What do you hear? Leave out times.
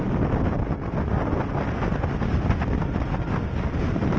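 Steady storm wind buffeting the microphone on a sailboat's deck, with breaking waves rushing along the hull.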